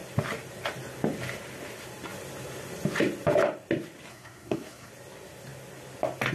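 Plastic mixing bowl knocking and scraping against a plastic cutting board as soft potato dough is tipped and scraped out onto it: scattered light knocks, with the loudest cluster about three seconds in and another short one near the end.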